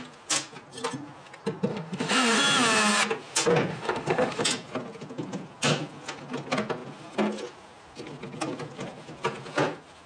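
Ryobi 18-volt cordless drill-driver running in two short bursts about three seconds apart, backing screws out of the microwave's housing. Scattered light clicks and knocks follow as parts and wires are handled.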